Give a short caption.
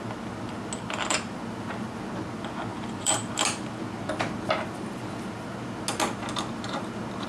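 Irregular metallic clinks and taps from steel cap screws, a hex key and aluminium lathe headstock parts being handled and fitted together by hand, over a steady low hum.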